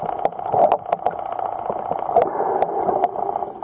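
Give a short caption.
Muffled underwater sound picked up by a submerged camera: a dull, steady wash of water noise with bubbling and many small scattered clicks.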